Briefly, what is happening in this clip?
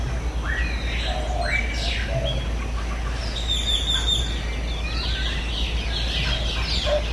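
Many birds calling at once in a tropical rainforest: a dense chorus of short, quick-sweeping whistles and chirps.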